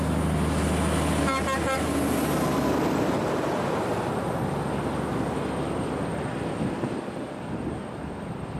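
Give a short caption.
Heavy diesel trucks, a green Scania log truck and a bonneted truck towing box trailers, driving past, their engines running steadily with tyre noise.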